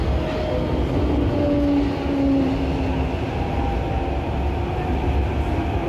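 Cabin noise of a CT251 metro train pulling out of a station: a steady low rumble of the running gear, with short whining motor tones that climb in pitch as the train picks up speed.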